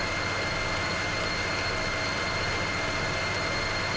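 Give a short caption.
Metal lathe running steadily at speed with a four-jaw chuck spinning, the spindle and gearing giving a steady drone with a high whine over it.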